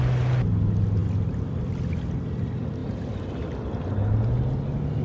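Diesel engines of amphibious assault vehicles running as they swim, a steady low drone. A harsher, noisier engine sound cuts off abruptly about half a second in. A low engine note rises in pitch about four seconds in as an engine revs up.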